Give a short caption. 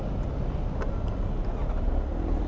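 A steady, low machine hum with no pauses.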